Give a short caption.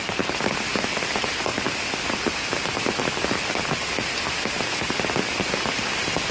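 Heavy rain falling on a pond's surface: a steady hiss dense with sharp ticks of individual drops.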